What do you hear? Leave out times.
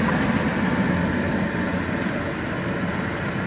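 Hako Sweepmaster B 1200 RH ride-on vacuum sweeper running at work, a steady mechanical hum that fades as the machine drives away over brick paving.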